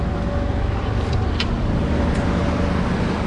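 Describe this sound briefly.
Wind buffeting the microphone: a heavy low rumble that rises and falls with the gusts.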